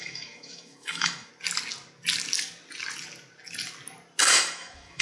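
A fork stirring mayonnaise-dressed potato salad in a glass bowl: a run of soft, wet squishing strokes about twice a second, then two sharp knocks near the end, the louder first.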